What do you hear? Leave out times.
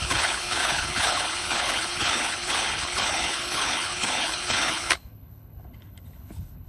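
Milwaukee cordless drill turning a small plug cutter into an old wooden floorboard, cutting a plug.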